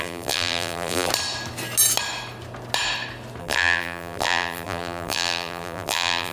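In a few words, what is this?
hammer on anvil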